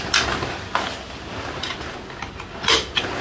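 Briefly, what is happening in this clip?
A dog's harness and lead being handled and put on: scattered light clicks and rustling.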